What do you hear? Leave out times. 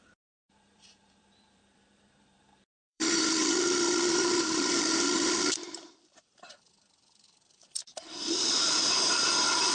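Cast-iron brake blocks being machined in short edited clips.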